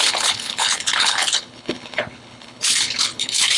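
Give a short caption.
Aluminium foil being pulled, torn and crumpled in several long rustling stretches, as a fish-grill tray of grilled eel is lined and the eel tails are wrapped.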